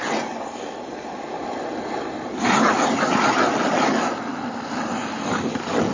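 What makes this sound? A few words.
water hose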